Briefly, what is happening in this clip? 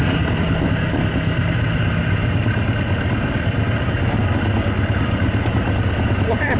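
Off-road vehicle engine running hard with heavy rushing noise on the vehicle-mounted microphone.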